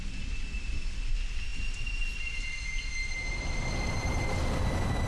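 Low, steady background rumble with faint, thin high-pitched whines running through it.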